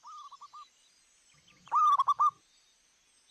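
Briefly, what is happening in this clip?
Zebra dove (perkutut) cooing.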